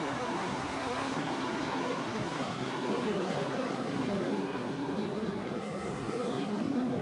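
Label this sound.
ambient noise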